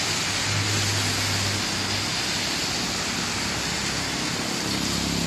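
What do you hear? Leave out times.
Heavy rain pouring down with a steady hiss.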